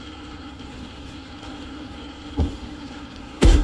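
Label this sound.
clunk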